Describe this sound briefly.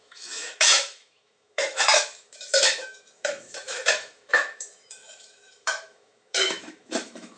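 A pot and its lid clinking and clattering as they are handled, and a wooden handle tapping against the pot as it is fitted: a string of separate clinks and knocks, some ringing briefly.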